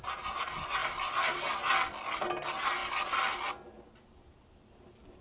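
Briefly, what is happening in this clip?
Metal griddle spatula scraping and stirring in a cast iron skillet, working beer into a butter-and-flour roux.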